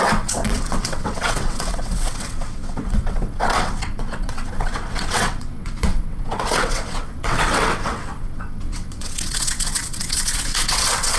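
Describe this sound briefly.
Hockey card blaster box and its foil card packs being torn open and handled: several short sharp rips of wrapper and cardboard.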